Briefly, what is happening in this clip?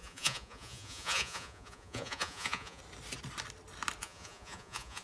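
Paper being handled and a bone folder scraping along a fold to crease it: quiet crisp rustles and scratchy strokes.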